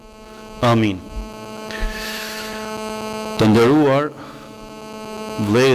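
Steady electrical mains hum through the microphone and loudspeaker system. A man's voice breaks in three times with short, drawn-out words, and a brief hiss comes midway.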